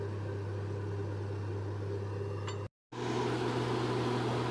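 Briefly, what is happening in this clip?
Borewell drilling rig's engine running steadily.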